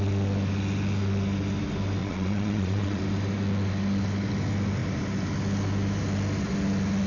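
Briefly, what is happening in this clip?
Øveraasen airport snow-clearing trucks, with heavy engines and towed rotary sweepers and blowers, running past together. It makes a loud, steady machine drone with a deep constant hum under a rushing noise.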